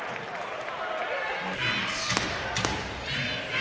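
Basketball arena sound during play: a low, steady crowd murmur, with a couple of sharp ball bounces on the hardwood court a little past halfway.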